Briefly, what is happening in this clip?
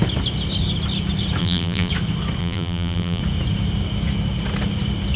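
Outdoor ambience: a steady high chirping of insects over a low rumble.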